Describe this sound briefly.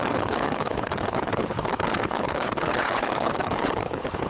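Heavy wind buffeting and distortion on the microphone over the steady road noise of a car driving at speed.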